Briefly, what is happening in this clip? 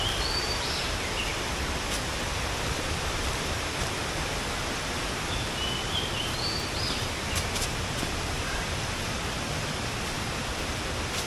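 Steady outdoor background noise.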